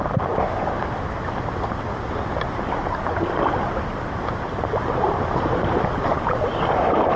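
River water sloshing and splashing, with scattered small knocks and a louder stretch of splashing near the end.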